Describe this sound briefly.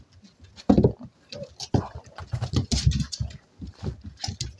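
Spaniel puppies' claws clicking and scrabbling on a wooden floor as they play, as a run of short, irregular ticks and scuffles.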